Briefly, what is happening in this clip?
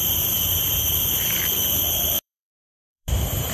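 Steady chorus of tropical insects, several high-pitched buzzing tones held without a break, over a soft outdoor background.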